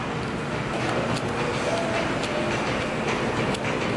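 Shopping cart wheels rolling and rattling steadily over a hard store floor.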